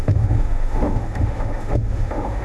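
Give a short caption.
Wind buffeting the microphone with a heavy low rumble, over water rushing and splashing along the hull of a six-person outrigger canoe (OC6) being paddled hard, with scattered knocks from the paddle strokes.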